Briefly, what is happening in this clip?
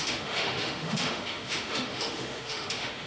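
Scattered light mechanical clicks and ticks, irregularly spaced, from handling of a scoped air rifle while it is held aimed.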